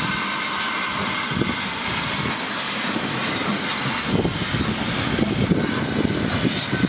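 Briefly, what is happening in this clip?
BR Standard Class 9F 2-10-0 steam locomotive 92203 'Black Prince' moving past close by, a loud steady hiss of escaping steam over the uneven rumble of the engine and its exhaust.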